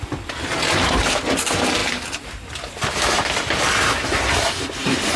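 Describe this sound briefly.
Scuffs and rustles of someone clambering over rock.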